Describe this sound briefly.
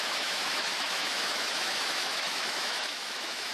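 Small waterfall spilling over mossy rock into a pool.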